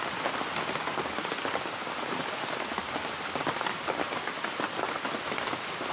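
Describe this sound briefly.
Steady rain: an even hiss dotted with many small ticks of drops striking a surface, unchanging throughout.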